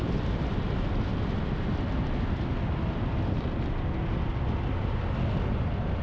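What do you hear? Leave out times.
Motorbike engine running steadily at cruising speed, with wind rushing over the microphone.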